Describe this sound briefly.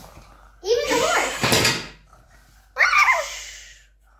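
Children's voices, murmured and breathy play talk in short stretches.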